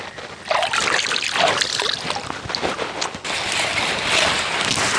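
Water splashing and trickling in a shallow channel as a hand scoops and flicks it, with scattered irregular crackles and swishes.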